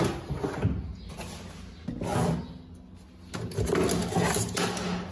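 Metal ball-bearing telescopic drawer slides being handled, sliding and clacking in three bouts, with a few sharp clicks.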